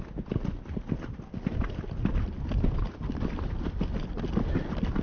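A ridden horse's hoofbeats: a quick, continuous run of dull thuds over a steady low rumble.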